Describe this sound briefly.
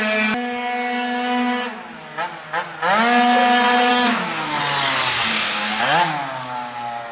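Beta Ark scooter's two-stroke Minarelli engine, fitted with a 70 cc Malossi cylinder and a Malossi exhaust, running near full revs, about 13,800 rpm. It eases off, revs hard again, and drops in pitch each time it rides past and away.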